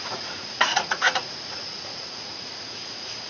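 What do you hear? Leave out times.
Steady high-pitched insect trill, like crickets.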